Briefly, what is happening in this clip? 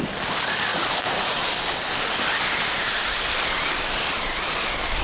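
Steady rain hiss.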